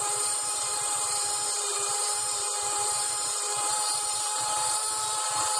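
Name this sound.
instrument motor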